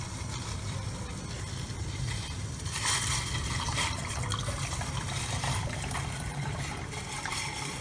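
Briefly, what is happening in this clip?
Tea simmering in a steel saucepan on a gas stove while milk is poured into it from a cup.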